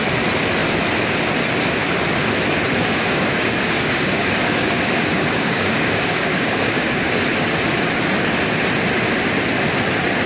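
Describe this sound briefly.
Mountain river rushing over boulders in small cascades: a steady, even rush of water.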